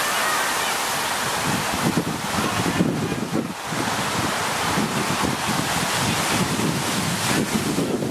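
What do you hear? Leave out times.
Steady wind noise on the microphone with faint, distant shouts from players and onlookers on the field.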